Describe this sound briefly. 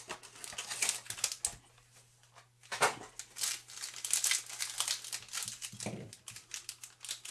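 Foil trading-card pack crinkling and tearing open as it is handled, in three irregular bouts of crackling.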